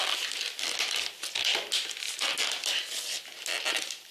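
Packaging crinkling and rustling, with irregular sharp clicks and taps, as a plastic-bagged comic book is worked out of a subscription box by hand.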